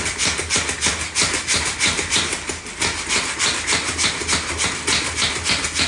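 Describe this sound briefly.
Small plastic hand pump being worked quickly to inflate a foil balloon.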